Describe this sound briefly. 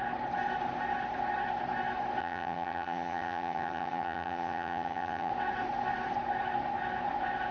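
Victor engine lathe running with a steady gear whine and a fast pulsing above it.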